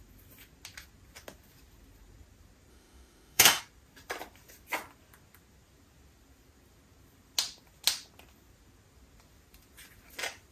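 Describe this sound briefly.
Slime being pressed and stretched by hand, giving a handful of sharp little pops and clicks.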